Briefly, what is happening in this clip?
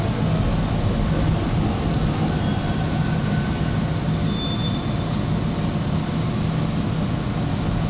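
Toronto subway train running, heard from inside the car.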